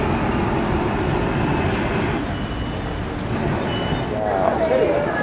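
Street ambience: steady traffic noise with people talking in the background, a voice rising a little past the middle.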